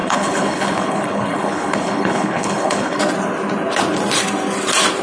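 Sharp plastic clicks and taps, about six of them, the loudest near the start and near the end, as a Microsoft Lumia 535 is handled and its snap-on back cover is pried off, over a faint steady hiss.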